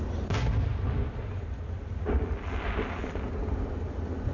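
Aerial firework shells bursting: two booms, about half a second and a little over two seconds in, the second followed by a brief hiss, over a steady low rumble.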